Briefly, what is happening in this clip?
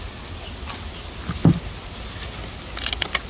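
Coconut crab claw shell being handled while the meat is eaten.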